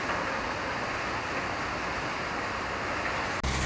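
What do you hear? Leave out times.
Steady hiss of road traffic and building-site noise.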